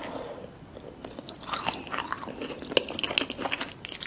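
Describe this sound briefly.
Biting and chewing a breaded, fried mozzarella stick.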